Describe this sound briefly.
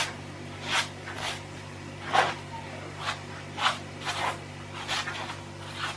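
Paintbrush loaded with thick paint stroking across a canvas: about ten short brushing scrapes at irregular intervals.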